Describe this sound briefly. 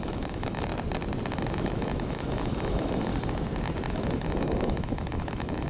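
Wind rushing over the microphone of a phone on a moving Honda Revo Fi single-cylinder underbone motorcycle, with the engine and road noise underneath at steady cruising speed.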